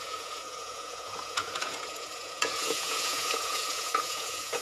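Onion and spice masala sizzling in hot oil in a pressure cooker pot, the ground spices just tipped in, with sharp knocks and scrapes of a utensil against the metal pot as it is stirred. The sizzle gets louder about two and a half seconds in.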